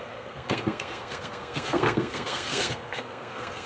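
Handling noise: scattered light knocks and rustling of cardboard and plastic bags as hands rummage in a cardboard carton and lift out a small cardboard box of model-railway track pieces.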